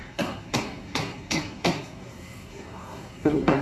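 A run of sharp knocks, about two and a half a second, fading out about two seconds in, then a louder cluster of three or four knocks near the end.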